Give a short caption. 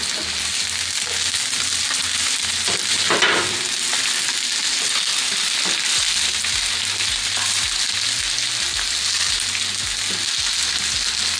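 Veggie burger patties sizzling steadily in hot coconut oil in a skillet as they brown, a constant hiss with fine crackling.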